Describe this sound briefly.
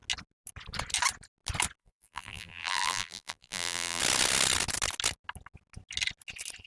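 A piece of cork being sanded by hand: a few short scraping strokes among light taps and clicks.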